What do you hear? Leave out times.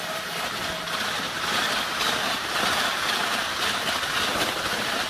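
Steady rushing and rumbling noise of a train passing close at speed, wheels and air rushing together.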